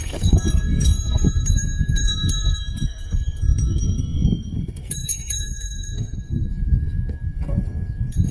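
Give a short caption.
Cattle bells ringing at several different pitches as cows and bullocks walk and drink on wet rock, over a low rumble.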